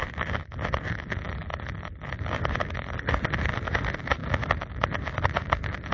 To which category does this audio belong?
Sound effects > Other